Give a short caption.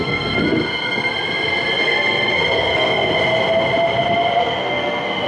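JR West 227 series electric train accelerating away from a station.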